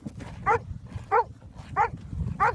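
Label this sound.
dog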